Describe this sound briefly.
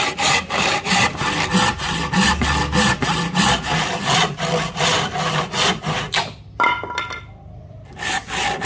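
Hand saw rasping through a rosewood axe-handle blank.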